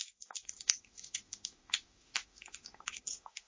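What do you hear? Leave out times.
A cat chewing and crunching diced cucumber and tomato close to the microphone: a dense run of quick, wet crunches and clicks.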